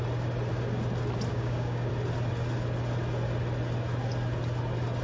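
A steady low mechanical hum, unchanging throughout, under the faint sound of evaporated milk being poured in a thin stream into a pot of milk.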